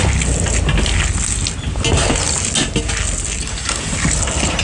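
Tableware clatter: spoons and fingers clinking and scraping against stainless-steel plates and bowls while people serve curry and eat by hand. A few sharper clinks, the loudest about three seconds in.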